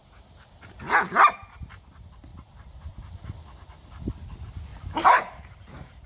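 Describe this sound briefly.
Dog barking.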